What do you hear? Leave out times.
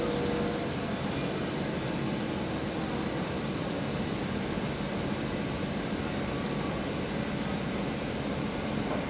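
CNC cutting machine working a 20 mm thick 904L stainless steel baffle plate under a stream of water or coolant, making a steady dense noise.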